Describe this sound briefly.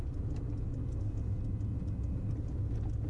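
Steady low road and engine rumble heard inside a moving van's cabin.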